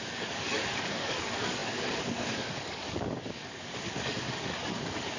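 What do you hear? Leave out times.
LHB passenger train hauled by a WAP-7 electric locomotive passing close by at speed.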